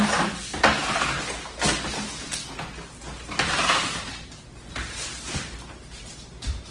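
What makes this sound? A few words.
rubbing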